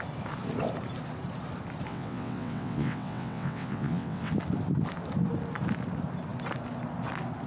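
Uneven crunching steps on gravel, from a person walking and dogs trotting, with a few brief low sounds about four and a half seconds in.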